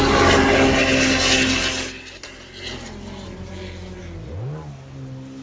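Jet ski engine running hard, loud for about two seconds, then easing off. A little past four seconds it revs up again and holds a steady note.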